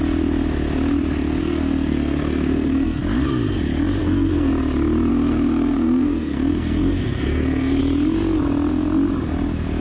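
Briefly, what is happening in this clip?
KTM dirt bike engine running steadily under load as the bike is ridden over sand dunes at about 40–50 km/h, its pitch rising and falling slightly with the throttle.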